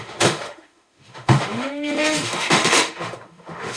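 Plastic tackle boxes and crankbaits being rummaged through and pulled out: a series of knocks and clatters with pauses between.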